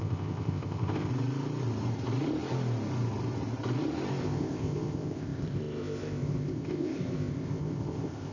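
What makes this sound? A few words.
motorcycle engine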